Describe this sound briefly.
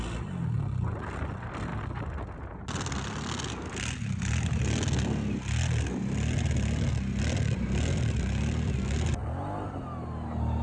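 ATV engine revving hard and unevenly as the quad sits stuck in deep snow with its wheels spinning.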